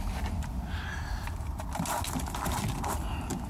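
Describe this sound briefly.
Scattered handling clicks and knocks from someone moving about inside an old car's interior.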